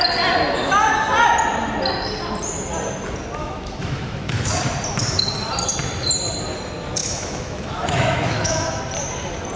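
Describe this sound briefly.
A basketball game on a hardwood court: the ball bounces as it is dribbled and passed, amid short knocks and players' shouts.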